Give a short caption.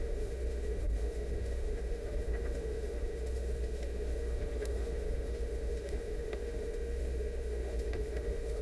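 Underwater sound picked up by a GoPro in its waterproof housing.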